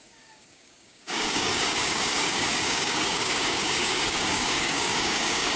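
Steady rush of falling water at a dam, loud and even, cutting in suddenly about a second in after near silence.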